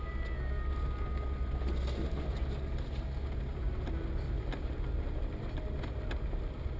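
Land Rover Defender 110 driving slowly along a rough forest track, heard from inside the cab: a steady low engine and drivetrain rumble with scattered knocks and rattles.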